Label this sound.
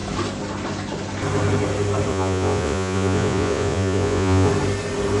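washing machine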